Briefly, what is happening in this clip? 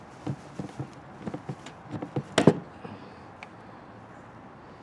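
Footsteps and a run of light knocks on wood.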